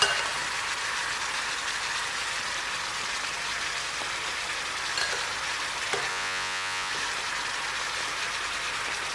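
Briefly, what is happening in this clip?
Steaks frying in hot oil in a pan, a steady sizzle, with a few short clicks of a spoon against the pan as spinach is spooned onto them.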